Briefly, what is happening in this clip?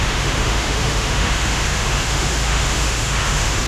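An engine running steadily at an even pitch.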